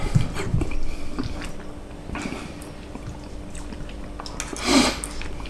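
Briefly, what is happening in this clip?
A person chewing a mouthful of soft minced-beef and mashed-potato pie close to the microphone.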